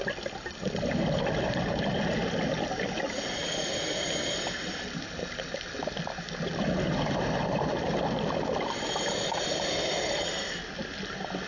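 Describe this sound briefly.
Scuba diver breathing through a regulator underwater: a hiss on each inhale.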